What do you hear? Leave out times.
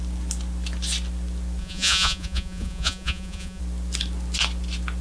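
A square sheet of paper being folded and creased by hand, fingers pressing and running along the fold: scattered faint rustles and swishes, over a low steady hum.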